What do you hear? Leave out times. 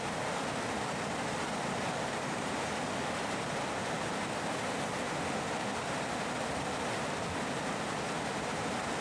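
Steady, unbroken rush of flowing river water.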